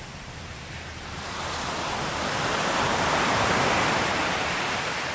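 Sea waves washing onto a beach shore: the surf swells up from about a second in, peaks, and ebbs away, and the next wave starts to build near the end.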